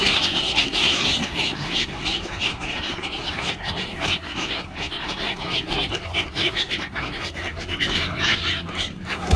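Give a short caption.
A crowded mixed flock of waterbirds (coots, mallards, black-headed gulls and Canada geese) calling all at once.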